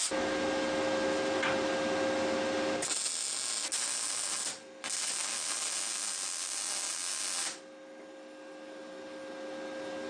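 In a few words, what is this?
welder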